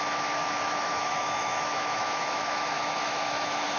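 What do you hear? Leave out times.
Hair dryer running steadily at close range, blowing hot air.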